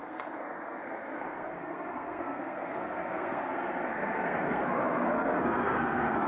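A vehicle passing on the street: its noise builds steadily, is loudest late on, then starts to fade.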